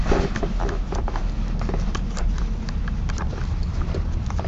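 Small irregular clicks and scrapes of a screwdriver turning the wire-terminal screw on the side of a 30-amp power-inlet plug body.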